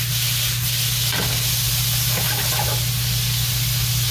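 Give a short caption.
Shaved beef steak with onions and green peppers sizzling in a nonstick frying pan, stirred with a silicone spatula, with a few light scrapes and taps of the spatula against the pan.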